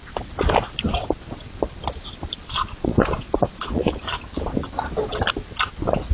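A person chewing and biting food close to the microphone: soft, irregular wet clicks and crackles, with a couple of louder sharp clicks about three seconds in.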